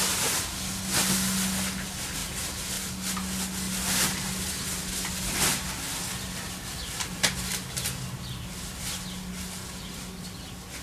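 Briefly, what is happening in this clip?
Plastic masking film rustling and crinkling in irregular bursts as it is handled and taped down, over a steady low hum.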